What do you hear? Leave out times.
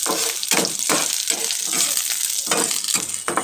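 Sliced red onion and garlic frying in hot oil in a nonstick pan.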